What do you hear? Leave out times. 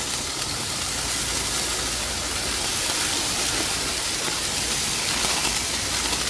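Marinated blacktip shark steaks sizzling on a gas grill.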